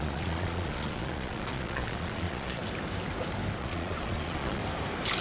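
Steady rush of turbulent water boiling out below a hydroelectric dam, with a constant low hum under it. About five seconds in, a louder hiss with rapid fine ticking starts on top.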